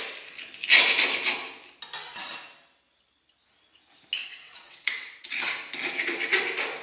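Hand file rasping back and forth over a metal gas-stove burner part, a run of gritty scraping strokes, a pause of about a second near the middle, then more strokes. The burner piece is being filed clean because the stove's burners are hard to light.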